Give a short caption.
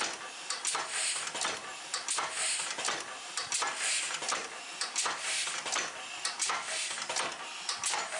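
Homemade twin-cylinder compressed-air engine running slowly, around 45 RPM: its cams, push rods and valves click and clank in a steady rhythm, with regular hissy puffs of air at the valves.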